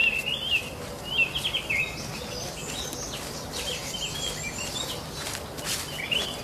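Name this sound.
songbird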